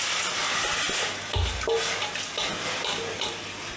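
Washed mung dal sliding and splashing out of a steel bowl into a pot of water. The steel bowl then knocks against the pot's rim about five times, sharp metal clinks, some ringing briefly, as the last of the dal is shaken out.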